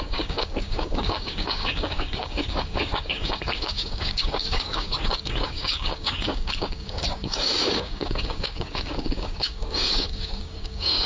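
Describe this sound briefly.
Close-miked wet chewing of spicy skewered food in red chili sauce: a fast, continuous run of moist mouth and teeth clicks.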